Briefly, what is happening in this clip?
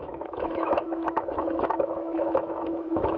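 Noise recorded by a spacewalking astronaut's suit-mounted camera: a steady hum under scraping and rustling as the astronaut moves.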